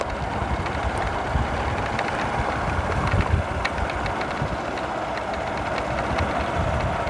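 Motorcycle running along a rough gravel dirt road: steady engine and road rumble with wind noise and scattered small clicks and rattles as the bike goes over stones.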